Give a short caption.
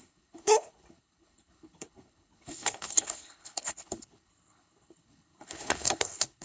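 Hydraulic bucket lifters in the cylinder head of a Mercedes-Benz 500E's M119 V8 being pressed and handled by fingers with the camshafts off, giving scattered small metallic clicks and scrapes while the defective lifter is sought.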